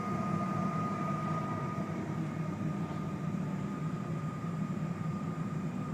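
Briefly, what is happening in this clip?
Comeng electric suburban train heard from inside the carriage: a steady low rumble under a constant high whine.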